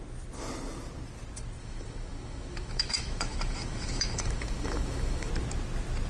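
A few light metallic clicks and clinks about halfway through, as the steel rule of a combination square is handled and set in its square head. A faint steady low hum lies underneath.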